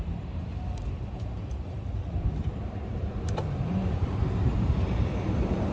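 Low, steady motor-vehicle rumble, with a single sharp click about three and a half seconds in.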